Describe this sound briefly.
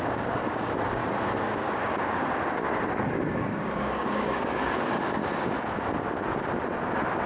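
Wind buffeting a bicycle-mounted camera's microphone while riding, mixed with road noise and passing car traffic.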